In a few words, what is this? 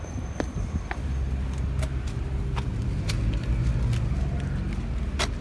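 car horn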